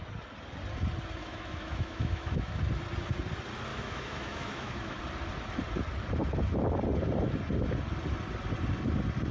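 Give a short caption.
Car driving on an unsealed gravel road: a steady engine and tyre rumble with frequent thumps and knocks from the rough surface.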